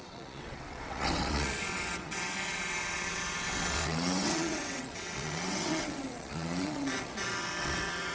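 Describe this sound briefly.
Tractor horns sounding in a passing tractor parade: several long, steady horn blasts overlap, with siren-like horn calls rising and falling in pitch a few times, over the low rumble of the tractors' engines.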